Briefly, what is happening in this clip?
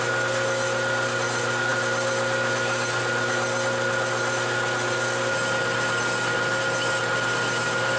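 Metal lathe running steadily, motor and drive giving a constant high whine under a steady mechanical hum.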